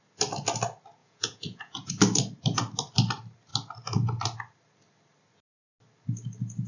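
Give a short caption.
Computer keyboard typing: runs of rapid keystrokes in bursts.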